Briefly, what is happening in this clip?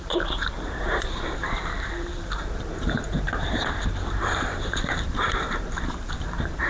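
A dog sniffing and snuffling right at the microphone.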